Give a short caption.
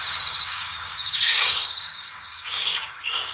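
Insects chirping in a steady, fast-pulsing high trill.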